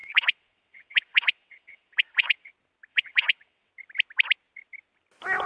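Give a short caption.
Quails calling.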